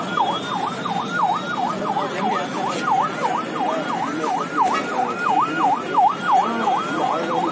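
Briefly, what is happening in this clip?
Emergency vehicle siren sounding a fast yelp.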